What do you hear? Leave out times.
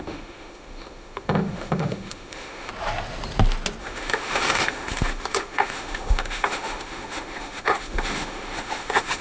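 Metal clicks, knocks and scraping as a valve cover is worked loose and lifted off one cylinder bank of a Kirovets K-700A's V8 diesel.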